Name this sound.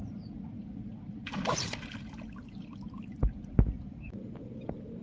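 water splash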